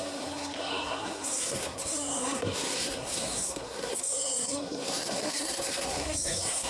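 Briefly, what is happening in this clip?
Electric drive motor and gearbox of an Axial SCX10 II RC rock crawler whining steadily as it climbs, fading slightly as it moves away.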